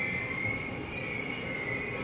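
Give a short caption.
2012 CP Manufacturing sorting machine's conveyors and disc screen running.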